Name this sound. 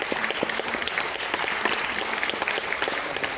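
applause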